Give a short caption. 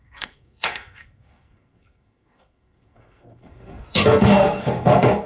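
A metal spoon scrapes shortening out of a plastic measuring cup and taps against the cup and a glass mixing bowl, in a run of short clicks and scrapes.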